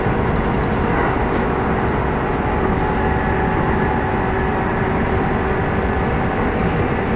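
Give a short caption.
Kintetsu 2610 series electric train, motor car Mo 2627, running at a steady speed: a steady whine from the traction motors and gears over the continuous rumble of the wheels on the rails.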